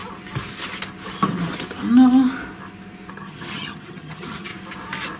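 Cardstock being handled and folded on a table: light rustling of paper with a few small taps and clicks.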